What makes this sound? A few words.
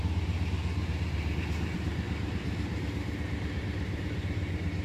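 freight train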